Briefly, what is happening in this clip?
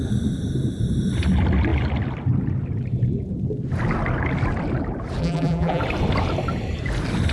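Underwater scuba sound: a steady low rumble of water.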